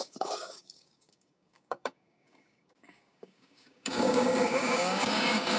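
Electric mixer grinder switched on about three and a half seconds in and running steadily, grinding tomato, dried chillies, shallots and spices into a masala. Before it, a metal spoon scrapes and taps in a metal bowl.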